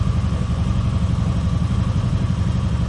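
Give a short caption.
Kawasaki Vulcan 1700 Voyager's V-twin engine running steadily as the motorcycle cruises slowly.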